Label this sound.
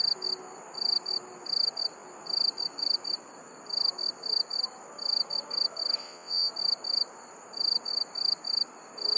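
cricket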